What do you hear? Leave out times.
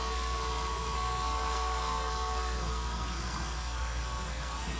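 Corded electric pet-grooming clippers running steadily as they cut through a dog's coat.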